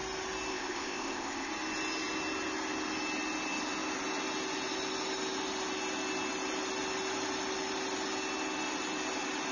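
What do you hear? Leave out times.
Small electric pressure washer running steadily: its motor and pump hum on one held tone while the lance sprays water onto a tractor's bodywork.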